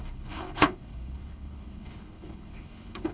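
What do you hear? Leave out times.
A few sharp clicks and knocks, four in all, as a metal combination square is handled, slid and set against a white trim piece while it is being marked out, over a steady low hum.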